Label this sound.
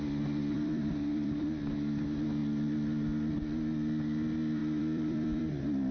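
dirt bike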